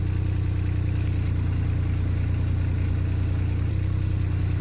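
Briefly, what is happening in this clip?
JCB 8018 mini excavator's engine and hydraulic track drive running steadily as the raised track is spun off the ground.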